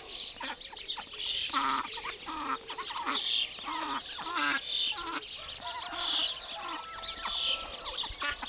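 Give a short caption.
Ducks and ducklings calling as they feed: a stream of short, high peeps with some lower quacks mixed in.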